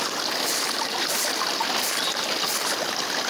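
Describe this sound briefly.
Shallow woodland brook trickling steadily over stones, faint and even. A few sharp clicks are heard.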